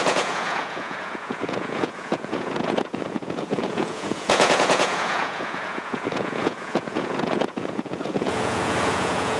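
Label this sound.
machine cannon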